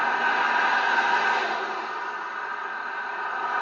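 Steady road traffic noise, easing slightly in the middle.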